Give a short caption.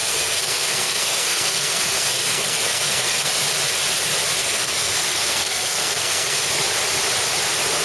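Stream water rushing, a steady even hiss that holds throughout.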